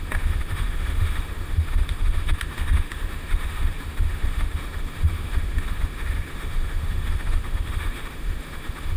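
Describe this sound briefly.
Wind buffeting the microphone of a camera riding on a mountain bike: a choppy low rumble, with the crunch and rattle of the bike rolling over a dirt trail.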